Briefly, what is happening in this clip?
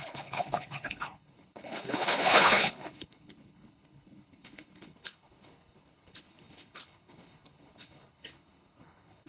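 Kitchen handling sounds: a string of sharp clinks and knocks of plates, dishes and foil trays being set down and moved, with a couple of longer scraping or rustling noises in between.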